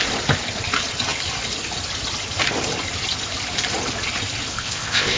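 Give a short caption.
Water splashing and trickling.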